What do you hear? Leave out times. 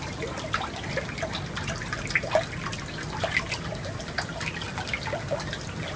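Water trickling and dripping into a turtle pool: a continuous faint patter of small drips over a faint steady low hum.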